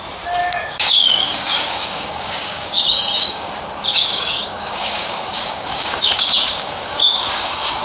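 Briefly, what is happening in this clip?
Small birds chirping and calling, with scattered rustling and crackling of dry fallen leaves as dogs move through them.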